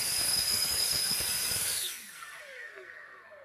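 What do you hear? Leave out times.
A Change Sun CS10 70 mm electric ducted fan, driven by a Turnigy L2855 2100 kV motor on a 5S pack, running at high speed.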